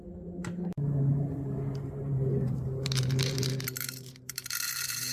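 Dry cat kibble poured from a plastic container into a ceramic bowl, rattling for about two and a half seconds starting a little past the middle, over a steady low hum.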